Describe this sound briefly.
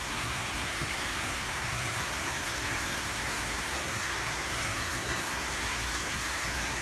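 Water pouring steadily from the open mouth of a grotesque face fountain sculpture, a continuous splashing rush.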